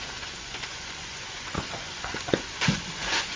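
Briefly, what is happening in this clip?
Ground beef, garlic and chopped onion sizzling in a hot nonstick skillet while being stirred with a spatula, with scattered scrapes and knocks of the utensil in the pan.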